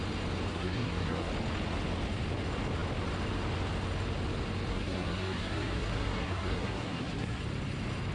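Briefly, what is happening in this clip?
Rental go-kart engine running on track, heard up close with heavy wind and road rush; its low note holds steady and shifts a few times.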